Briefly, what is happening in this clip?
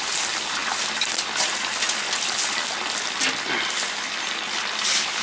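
Garden fork working a heap of dry cut grass and roots: dry rustling and scraping, with about four louder swishes as forkfuls of roots are thrown aside, and scattered small clicks of the tines.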